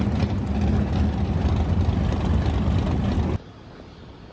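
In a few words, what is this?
car engine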